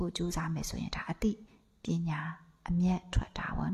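Speech only: a woman talking into a microphone, with short pauses.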